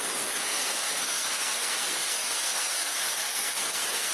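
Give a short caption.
River Ure rushing over the limestone rapids and falls at Aysgarth.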